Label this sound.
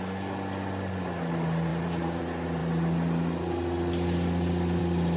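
vehicle lift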